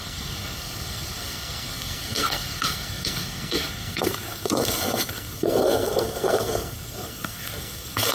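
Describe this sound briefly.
Irregular clicks and knocks of a utensil against clay cookware, with short scraping sounds, as stir-fried baby corn and mushrooms are tipped out and served.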